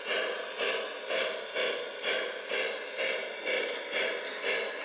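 Sound system of a Lionel Strasburg #89 2-6-0 O gauge steam locomotive playing a steady rhythmic steam chuff through its onboard speaker, about two beats a second.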